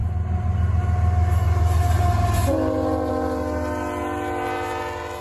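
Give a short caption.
Diesel freight locomotive air horn sounding a several-note chord, in long and short blasts, over the rumble of the passing train.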